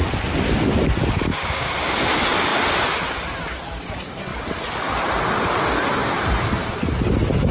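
Small sea waves washing up a sand beach, the hiss of the surf swelling twice, with wind buffeting the microphone at the start and again near the end.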